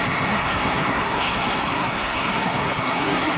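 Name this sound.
freight train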